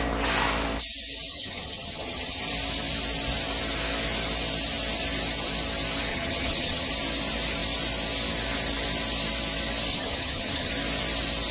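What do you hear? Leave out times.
Gravity-feed air spray gun spraying a clear top coat of finish onto cabinets.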